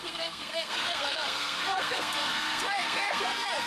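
Toyota Corolla Twin Cam rally car's twin-cam four-cylinder engine running flat out, heard from inside the cabin, settling into a steady high note about half a second in. A voice talks over it throughout.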